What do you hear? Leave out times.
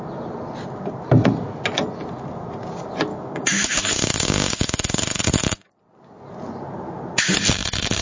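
Electric arc welder tack-welding a steel bracket to a car seat base.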